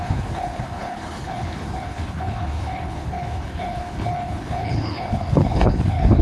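Japanese railway level-crossing warning bell ringing steadily, about two and a half dings a second. From about five seconds in, an E217-series electric train approaching from the station adds its running rumble and a few sharp clacks of wheels on the rails.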